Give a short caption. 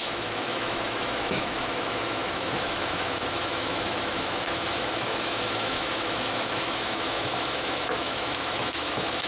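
Chopped onions frying in butter in a pan, a steady sizzle, stirred and scraped with a wooden spoon.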